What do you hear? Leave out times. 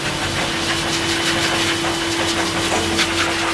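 Pet grooming blower dryer running: a steady rush of air from its hose with a constant motor hum, blowing over a wet cat's fur to dry it after a bath.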